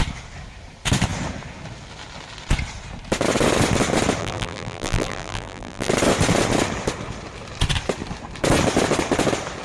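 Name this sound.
fireworks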